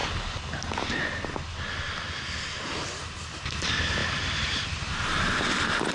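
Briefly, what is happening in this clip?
Handling noise from a fishing line jigged by hand over an ice hole.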